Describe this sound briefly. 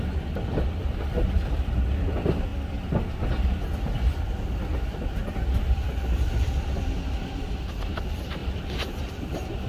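Passenger train running at speed, heard from inside a carriage: a steady heavy rumble with irregular clicks and knocks as the wheels pass over the rails.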